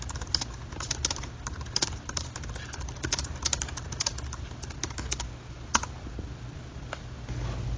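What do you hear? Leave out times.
Typing on a MacBook Pro laptop keyboard: faint, irregular key clicks.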